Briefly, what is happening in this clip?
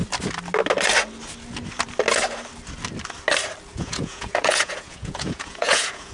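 Plastic parts-organiser cases and clip-handled plastic storage boxes slid one after another into the slots of a plywood rack: a long run of irregular clacks, knocks and scrapes of plastic on wood.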